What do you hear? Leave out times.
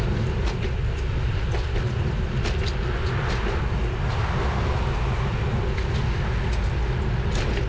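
Steady low rumble of wind and road noise on a bicycle-mounted camera while riding a road bike, with a few faint sharp clicks.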